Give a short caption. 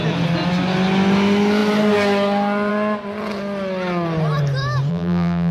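Rally car engine revving up and down over and over as the car slides and spins on tarmac, with tyres squealing at times.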